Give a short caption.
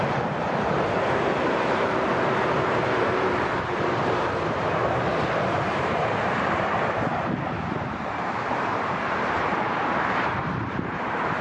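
Jet airliner engines as a plane passes.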